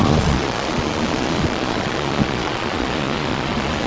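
Ocean surf breaking on a beach, a steady wash of waves, with wind on the microphone.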